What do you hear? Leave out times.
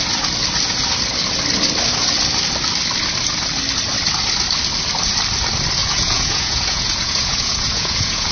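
Steady outdoor background noise: a constant high hiss over a low, uneven rumble, with no distinct events.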